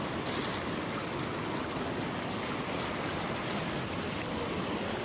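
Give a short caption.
Fast river current rushing over boulders close by, a steady even wash of whitewater.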